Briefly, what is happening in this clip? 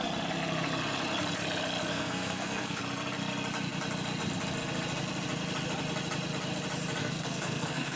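Yamaha F1ZR two-stroke engine, bored to 116 cc and tuned for drag racing, running through an open racing exhaust.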